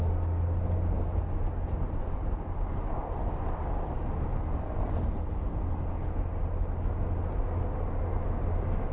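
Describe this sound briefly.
Honda Gold Wing GL1800's flat-six engine running at a steady cruise, a low drone under a constant rush of wind on the microphone.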